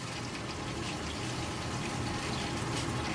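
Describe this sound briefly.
A pot of water bubbling steadily on the stove, a continuous hiss with a low hum underneath and a few small clicks.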